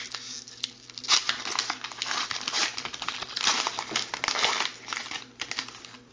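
Wrapper of an O-Pee-Chee hockey card pack being torn open and peeled off the cards by hand: a dense, crinkly crackling that builds after a second or so, is loudest a little past the middle and fades near the end.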